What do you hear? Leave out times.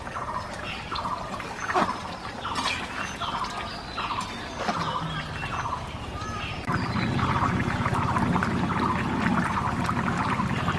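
Fish and vegetable curry bubbling at a boil in a metal kadai over a wood fire, with a few sharp knocks of a metal spatula against the pan.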